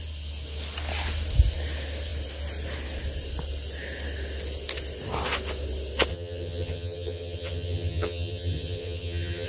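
Footsteps through cut grass and dry brush, with a few scattered crunches and snaps underfoot, over a steady high-pitched insect drone.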